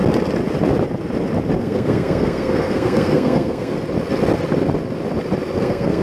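Wind rushing and buffeting over the microphone of a motorcycle-mounted camera at riding speed, with the motorcycle's engine running under the steady rush.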